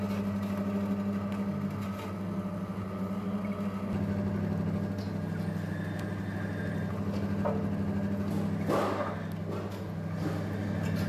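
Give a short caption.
Electric-motor-driven screw press for ginger juice running steadily with a low motor hum.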